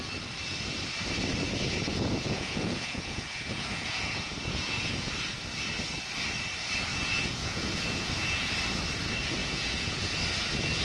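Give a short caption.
Four Rolls-Royce RB211 turbofans of a Boeing 747-400 running as the airliner rolls out along the runway after landing. A steady high engine whine sits over a broad jet roar.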